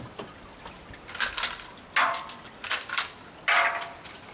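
Pruning tools cutting branches in a pear tree: five or six sharp snips and clacks over about two and a half seconds, some with a brief metallic ring.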